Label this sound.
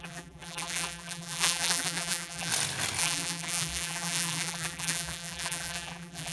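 plastic bag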